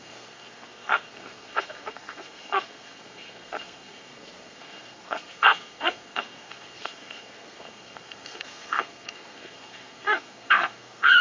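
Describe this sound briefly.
Week-old Shorkie Tzu puppies whimpering and squeaking while nursing, in short high calls that bend up and down.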